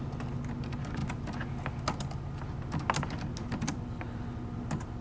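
Computer keyboard keys being typed in short irregular runs of clicks, entering a postcode, over a low steady hum.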